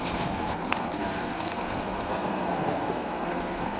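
Blizzard wind blowing steadily, with gusts buffeting the microphone in a low, uneven rumble.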